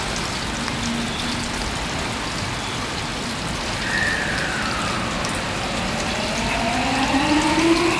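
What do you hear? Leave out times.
JR 521 series electric train pulling away.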